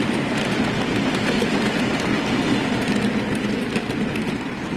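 Model railway train of bogie tank wagons running along the layout's track: a steady rolling rumble with faint clicks from the wheels over the rail joints. It eases off over the last two seconds as the train moves away.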